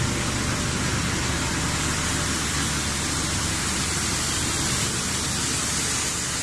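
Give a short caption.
Running plastic granulation line machinery: a loud, steady hiss with a faint low hum under it.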